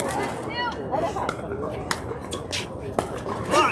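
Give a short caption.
Pickleball paddles striking the hollow plastic ball: many sharp pocks at irregular intervals, with people talking in the background.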